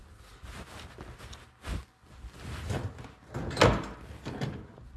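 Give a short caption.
Phone handling noise: the microphone rubbing and bumping against fabric.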